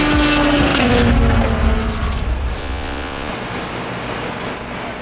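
A race car passing at speed: its engine note is loud, then drops in pitch as it goes by about half a second in and fades away over the next second or two, leaving a faint, steady rushing.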